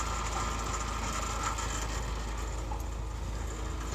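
Tractor engine running steadily, driving an old grain mixer whose big auger churns potting soil inside the steel bin, a constant low rumble.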